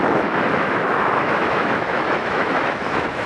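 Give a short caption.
Skis sliding and scraping over snow in a continuous rushing hiss that swells and eases with the turns, mixed with wind on the microphone.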